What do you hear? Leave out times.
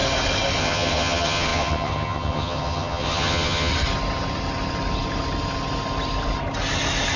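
Electric motors and plastic gearing of a motorised LEGO Technic 8043 excavator whirring as the boom, arm and bucket are driven by their linear actuators.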